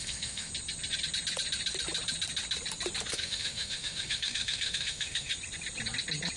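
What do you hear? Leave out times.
Night insects chirping steadily in fast, even pulses, a shrill chorus that goes on throughout.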